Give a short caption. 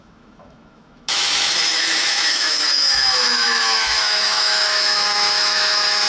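Electric belt file (narrow-belt power file) running as copper is ground against its belt.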